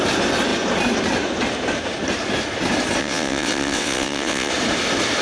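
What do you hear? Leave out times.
Loud passenger train of coaches hauled by an electric locomotive rolling past, wheels clicking over rail joints and points over a steady rumble.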